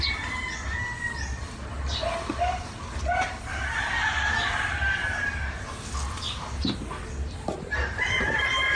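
Rooster crowing in long drawn-out calls: one trails off just after the start, another comes around the middle, and a third begins near the end. Short bird chirps come in between.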